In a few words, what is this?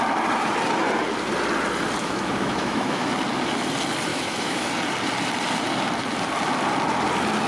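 car tyres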